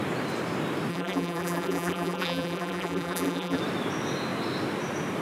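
Rainforest ambience: a steady background hiss with a few short bird calls. One call comes about two seconds in, faint thin high whistles follow in the middle, and the loudest call comes sharply just before the end.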